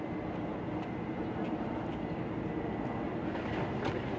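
Steady motorboat engine drone with river water washing against a moored boat's hull, splashing up about three and a half seconds in.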